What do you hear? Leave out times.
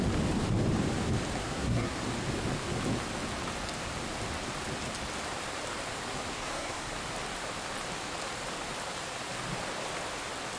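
Thunderstorm soundtrack.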